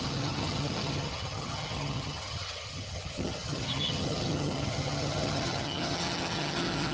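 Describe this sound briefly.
Highway traffic with loaded heavy trucks and cars passing close by. Engine and tyre noise swell and fade as each passes.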